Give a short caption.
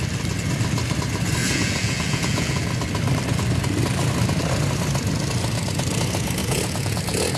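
A group of vintage enduro dirt bikes running together, idling steadily with engines revving up now and then.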